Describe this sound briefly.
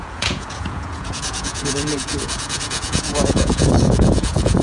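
Hand sanding a small rust spot on a car's painted body panel with sandpaper on a curved pad, in back-and-forth rubbing strokes.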